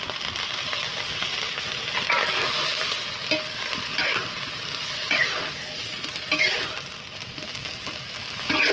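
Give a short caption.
Lotus stems sizzling as they stir-fry in a wok.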